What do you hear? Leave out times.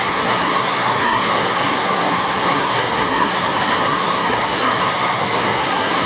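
Shoshone Falls, a large waterfall on the Snake River, pouring over its rock rim into the plunge pool: a steady, unbroken rush of falling water.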